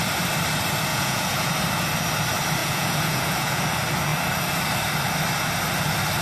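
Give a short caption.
Airbus A320 jet engines running steadily on the runway: a constant rumble with a thin, steady high whine.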